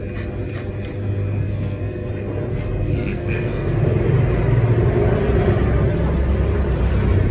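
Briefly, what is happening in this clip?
Corded electric hair clippers buzzing steadily as they cut short hair over a comb, the hum swelling and easing as the blade works through the hair.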